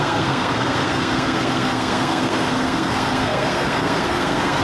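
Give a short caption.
Steady, even noise of a gym floor: ventilation and running exercise machines such as stepmills, with no sharp events standing out.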